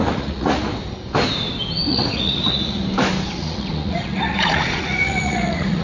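Pond water sloshing and splashing as a triangular bamboo push net is pushed and lifted through shallow water by someone wading, with four sharp splashes.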